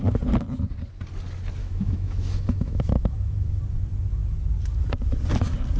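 Footsteps crunching on gravel and knocks from handling the camera, over a steady low rumble.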